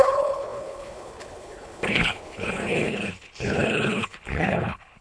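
Wolf howl ending in a quick drop in pitch and dying away, then, from about two seconds in, a series of short, rough growls with brief gaps between them.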